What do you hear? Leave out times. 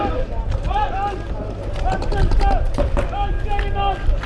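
Paintball markers firing rapid strings of shots, mixed with players' shouting voices.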